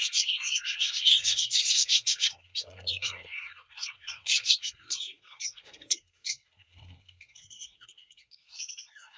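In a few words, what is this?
budgerigar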